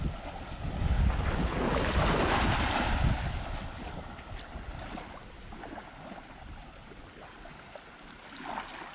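Small waves lapping and washing up on a sandy beach, with wind buffeting the microphone. The loudest wash comes about one and a half seconds in, then it settles to a softer lapping.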